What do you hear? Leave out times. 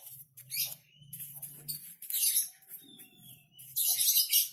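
Paintbrush bristles swished quickly back and forth over carved wood, laying on a tint in short strokes.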